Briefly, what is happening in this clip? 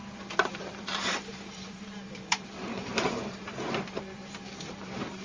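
Steady hum of an airliner cabin's air system, with a few sharp clicks and knocks and two stretches of rustling.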